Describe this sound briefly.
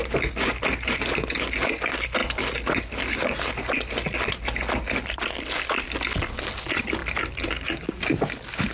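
Close-miked crunching and chewing of crispy fried chicken and fried cheese balls, dense crackling bites with wet chewing.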